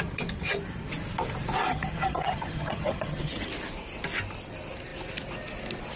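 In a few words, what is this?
hand tools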